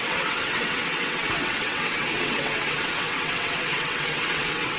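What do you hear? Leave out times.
Steady hissing background noise picked up by a body-worn camera's microphone outdoors.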